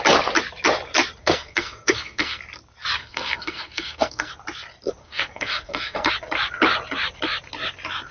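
Hand trigger spray bottle squirting Ospho, a phosphoric-acid metal prep, onto sheet metal in quick repeated pumps, about four or five squirts a second.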